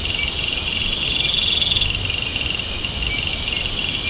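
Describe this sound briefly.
Night insect chorus: crickets and bush-crickets trilling in short repeated pulses.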